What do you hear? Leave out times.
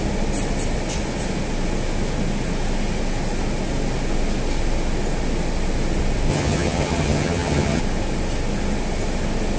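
Interior noise of a Scania N320 city bus under way.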